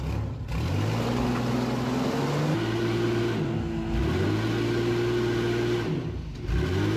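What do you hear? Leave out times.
A 4x4 off-road vehicle's engine revving.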